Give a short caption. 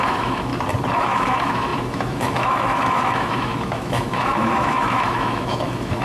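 Rotary telephone dial being dialled digit after digit.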